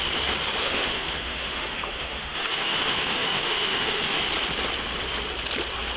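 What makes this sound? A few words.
waves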